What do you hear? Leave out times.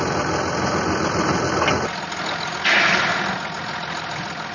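Tractor engine running and driving a wheat thresher through its PTO shaft.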